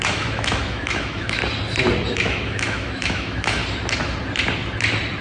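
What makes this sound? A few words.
jump rope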